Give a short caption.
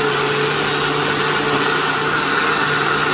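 Countertop blender running at a steady speed, liquefying soaked rice, a cinnamon stick and water.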